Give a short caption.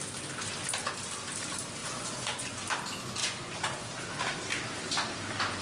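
Water dripping irregularly inside a rock tunnel.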